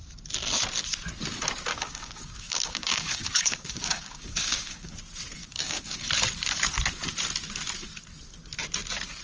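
Dry bamboo leaves and papery culm sheaths crackling and rustling in irregular bursts as hands work at the base of a wild bamboo clump to get at a shoot.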